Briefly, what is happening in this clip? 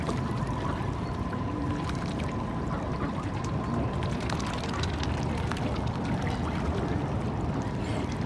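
Water lapping and splashing around a crowd of mute swans and mallards swimming close together, with many small scattered clicks and splashes over a steady rush.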